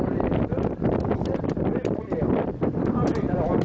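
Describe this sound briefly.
Indistinct voices talking, with some wind on the microphone.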